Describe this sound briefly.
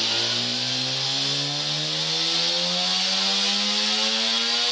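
Suzuki RG500 Gamma's two-stroke square-four engine running under load on a dyno. It holds a steady note.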